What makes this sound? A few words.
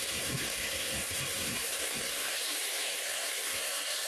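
sizzling meat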